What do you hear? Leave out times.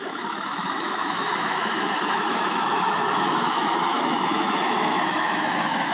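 Kubota M6040 SU tractor's diesel engine running under load as it pulls a rotary tiller through wet paddy mud.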